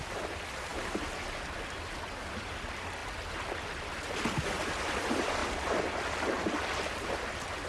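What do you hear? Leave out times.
Rushing river water making a steady, even rush, with occasional splashes.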